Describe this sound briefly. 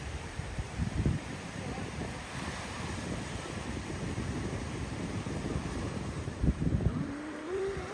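Small waves washing up onto a sandy beach, a steady surf wash, with wind gusting on the microphone in irregular low rumbles.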